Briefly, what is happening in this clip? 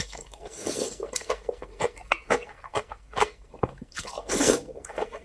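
Close-miked eating of jjajangmyeon (black bean sauce noodles).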